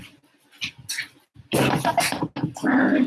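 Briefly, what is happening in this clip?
A pet dog barking several times.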